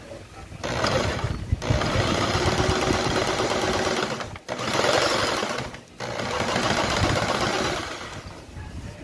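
Bosch GST 700 jigsaw with a T101AO curve blade cutting plywood, starting about half a second in and running in stretches with brief stops between them, then trailing off near the end.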